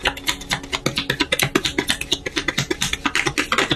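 A deck of tarot cards being shuffled by hand in an overhand shuffle: a rapid, uneven run of soft card clicks and slaps, several a second, that stops just before the end.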